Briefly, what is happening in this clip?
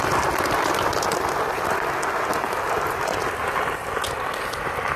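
Small electric mobility scooter running steadily over asphalt with a faint motor whine, towing a plastic laundry basket that scrapes and rattles along the pavement, with scattered clicks throughout.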